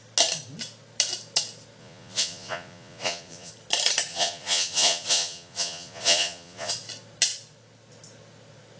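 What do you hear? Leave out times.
A utensil scraping and knocking against the inside of a plastic food-chopper bowl as minced chilies are scraped out, a run of short irregular clicks and scrapes in clusters with brief pauses.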